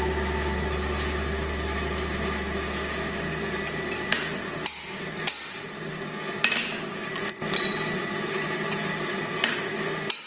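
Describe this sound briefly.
Hand hammer striking a hot steel bar on an anvil. A few scattered blows come first.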